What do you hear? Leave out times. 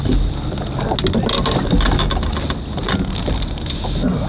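Scattered knocks and clicks of a landing net and fishing tackle being handled aboard a fishing boat, over a low steady rumble.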